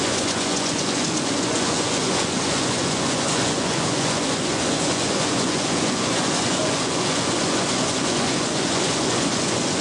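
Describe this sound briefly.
Sheetfed offset printing press and its sheet-handling machinery running at speed: a loud, steady mechanical clatter with fast, even ticking.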